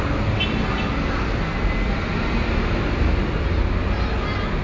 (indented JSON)
{
  "title": "Jianguo 3rd Rd., Sanmin Dist. - walking on the Road",
  "date": "2014-05-16 11:09:00",
  "description": "walking on the Road, The main road, Traffic Sound, Pedestrians, Various shops voices",
  "latitude": "22.64",
  "longitude": "120.29",
  "altitude": "10",
  "timezone": "Asia/Taipei"
}